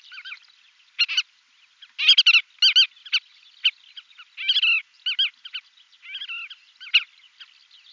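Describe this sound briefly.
Collared pratincole calls: short notes in quick runs of several at a time, with brief pauses between the runs.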